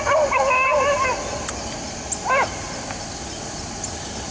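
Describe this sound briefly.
Rabbit hounds barking and baying while running a rabbit: a few short barks.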